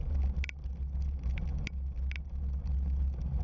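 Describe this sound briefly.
2017 Fuji Jari 1.5 gravel bike ridden over a rough dirt trail, heard through a camera mounted on the bike: a heavy, steady rumble of tyres and frame vibration, with frequent sharp clicks and rattles from the bike as it goes over bumps.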